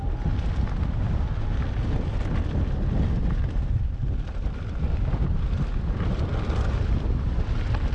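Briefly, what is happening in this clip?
Steady wind buffeting on an action camera's microphone while riding, mixed with the rumble of an electric unicycle's tyre rolling over a sandy gravel trail.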